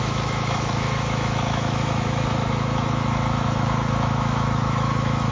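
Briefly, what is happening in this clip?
Iwata SUE-222P engine-driven air compressor running steadily, its small gasoline engine and piston pump going together.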